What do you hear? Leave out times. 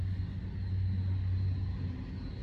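CSX freight train rolling past at close range with a loud, steady low rumble.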